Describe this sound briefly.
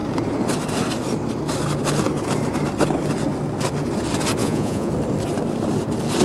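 Paper towel rubbing and wiping an aluminium scooter brake lever, a faint rustling scratch with scattered small clicks from handling the part.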